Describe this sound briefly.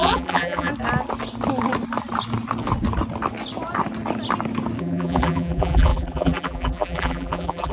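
Haflinger horses' hooves clip-clopping on paved ground as several horses walk along, with voices in the background. A low steady hum comes and goes.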